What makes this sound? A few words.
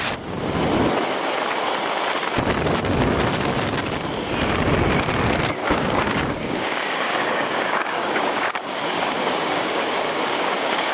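wind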